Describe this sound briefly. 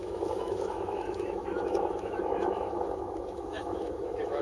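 A steady engine drone.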